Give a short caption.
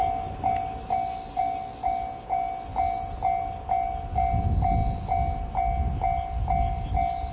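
Japanese level-crossing warning bell ringing in a steady, rapid, evenly repeated ding, the signal that a train is approaching. Low rumbling swells and fades beneath it several times.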